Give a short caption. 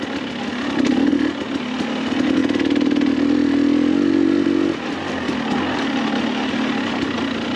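2021 KTM 300 XC-W TPI's single-cylinder two-stroke engine, exhausting through an FMF spark-arrestor muffler, heard from on the bike while riding.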